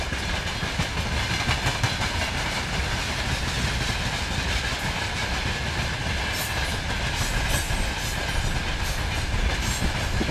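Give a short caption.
VL11M electric locomotives and a long freight train passing close by.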